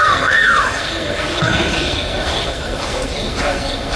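A horse's hooves on arena dirt. In the first second there is a quick run of short rising-and-falling chirps, and about one and a half seconds in there is a single sharp knock.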